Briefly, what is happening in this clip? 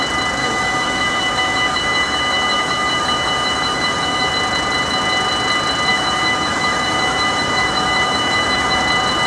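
Level-crossing warning bells ringing on and on while the barriers are down, heard as a steady ringing of several pitches over a continuous rumble.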